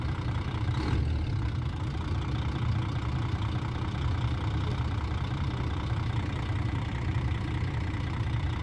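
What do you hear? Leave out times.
Mercedes-Benz O-400RSD coach's diesel engine idling steadily, a deep even drone.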